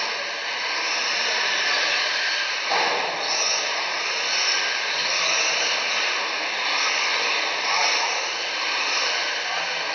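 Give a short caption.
Electric 1/10-scale RC touring cars racing on a carpet track: a steady high whine of motors and drivetrains, with short rising pitch sweeps as cars accelerate past.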